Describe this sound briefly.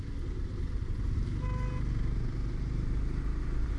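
Triumph Speed 400's single-cylinder engine running at steady cruising speed, heard from the rider's seat under a heavy, steady rumble of wind on the microphone.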